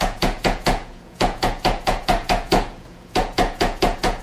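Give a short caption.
Rapid mallet blows on a zinc sheet, folding it down over the edge of a wooden table-top substrate.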